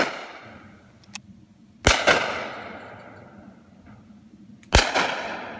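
Three shotgun shots fired at high clay targets, about two to three seconds apart, each followed by a long echoing tail that dies away.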